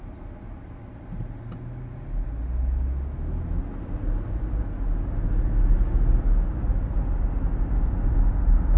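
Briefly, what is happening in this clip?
Inside a car's cabin.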